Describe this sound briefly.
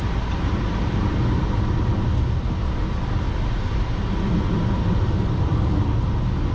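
Car driving, recorded by a dashcam inside the cabin: a steady low rumble of tyres on the road and engine, with a faint steady high tone.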